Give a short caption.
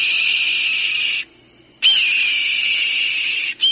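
Recorded hawk calls played back to scare birds: a series of high calls with sweeping pitch, in short clips that cut in and out abruptly.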